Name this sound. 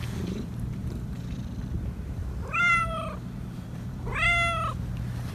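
cat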